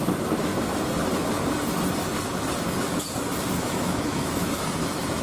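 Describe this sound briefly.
Indian Railways freight train of covered open wagons rolling past, with a steady rumble and clatter of wheels on the rails.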